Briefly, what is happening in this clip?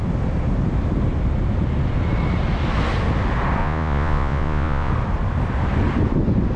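Steady low wind and road rumble from a moving car.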